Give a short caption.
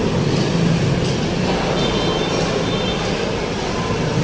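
Steady road traffic noise: vehicle engines running and traffic moving on the road beneath an elevated expressway.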